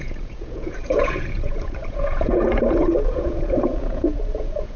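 Muffled underwater gurgling and bubbling around a submerged microphone, in uneven bursts, with a dull knock about two and a half seconds in.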